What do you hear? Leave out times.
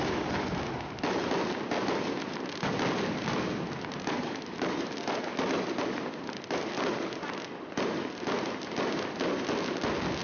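Fireworks display.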